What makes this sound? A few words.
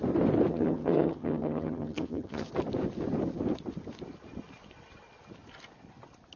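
microphone wind noise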